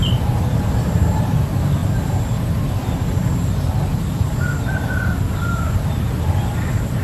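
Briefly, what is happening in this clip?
Outdoor bird ambience: a rooster crowing and scattered short bird chirps, over a steady low rumble and a thin, steady high-pitched tone.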